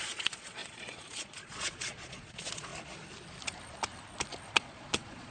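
Rustling and handling noise, then from about three and a half seconds in a steady run of sharp knocks, about three a second, as of food being pounded or chopped.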